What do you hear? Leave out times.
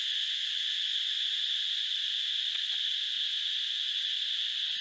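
Steady, loud insect chorus: a continuous high buzzing that holds level throughout.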